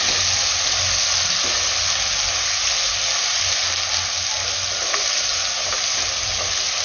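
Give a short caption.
Sliced onions frying in hot oil in a kadai, a steady sizzle, stirred now and then with a silicone spatula.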